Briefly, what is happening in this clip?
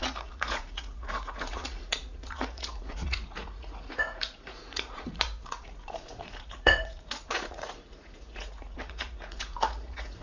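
A person biting and chewing crispy deep-fried pork knuckle skin (crispy pata): a rapid, irregular stream of crackling crunches.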